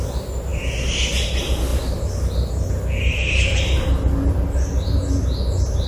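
Small birds chirping: quick runs of short high notes, with two louder, fuller calls about one and a half seconds in and again about three and a half seconds in, over a steady low hum.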